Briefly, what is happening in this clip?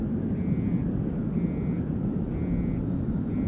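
A mobile phone ringing unanswered.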